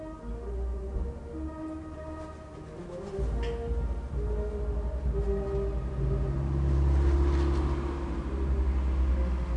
A brass band plays at a local fest or a wedding party. Its sound carries through the air through the neighbourhood.